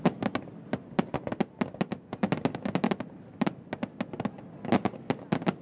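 Aerial firework shells bursting in a fast string of sharp bangs, several a second, with a brief lull about four and a half seconds in.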